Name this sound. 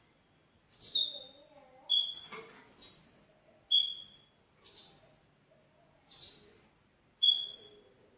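goldfinch mule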